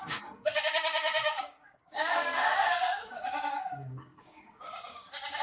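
Boer goats bleating over and over: about four long, quavering bleats one after another, with a sharp click shortly after the first.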